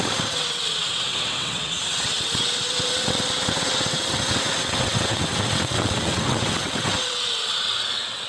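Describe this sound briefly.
Angle grinder with a cutting disc running against a motorcycle engine valve that turns in a small lathe.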